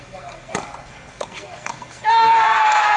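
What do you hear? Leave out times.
A few sharp tennis racket strikes on the ball.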